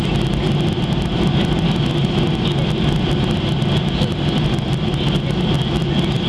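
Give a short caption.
Steady in-flight cabin noise of a Boeing 737-800, heard from a window seat over the wing: the hum of its CFM56-7B turbofan engines and the rush of air along the fuselage, with a steady high whine on top.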